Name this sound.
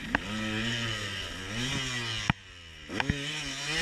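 dirt bike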